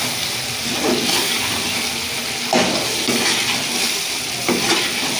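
Chicken karahi sizzling in its oil in a karahi as a metal spoon stirs it. There is a sharp clank of the spoon against the pan about two and a half seconds in, and a few lighter knocks after it.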